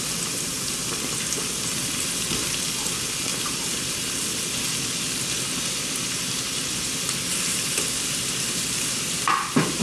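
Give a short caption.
Raw shrimp and diced red onion sizzling steadily in oil and butter in a skillet.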